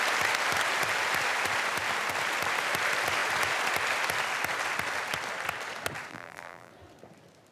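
Theatre audience applauding with dense clapping, which dies away about six seconds in.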